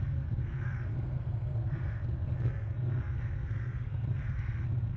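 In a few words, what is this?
crow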